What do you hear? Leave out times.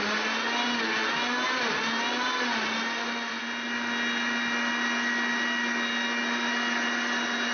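Countertop jug blender motor running steadily, blending chopped carrot, apple and beetroot into juice.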